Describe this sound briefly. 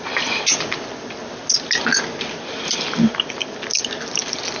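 A person chewing and biting into sticky, sauced Korean fried chicken, heard as an irregular string of short, sharp clicks and smacks.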